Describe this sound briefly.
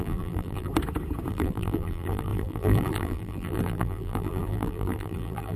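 Wind buffeting the microphone over choppy water slapping against a boat's hull: a steady low rumble with scattered small knocks.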